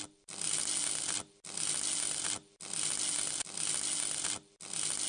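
Loud static-like hissing over a steady low hum, coming in blocks about a second long with short breaks between them, starting abruptly.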